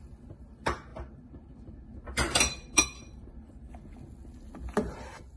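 Kitchenware clinking and knocking: one sharp knock about half a second in, a quick run of three or four ringing clinks about halfway through, and a duller knock near the end.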